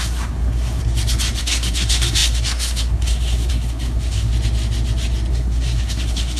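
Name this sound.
paintbrush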